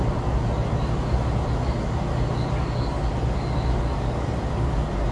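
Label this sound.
traffic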